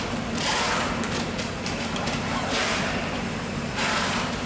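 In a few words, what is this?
fish scaling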